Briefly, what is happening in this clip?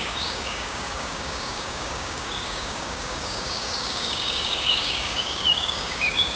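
Songbirds singing in three spells of quick chirps and short trills, over a steady faint background hiss.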